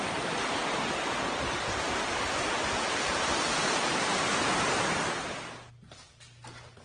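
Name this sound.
rushing noise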